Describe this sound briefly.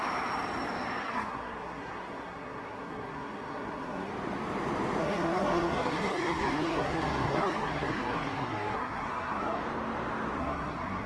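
Road traffic: cars, vans and buses passing one after another.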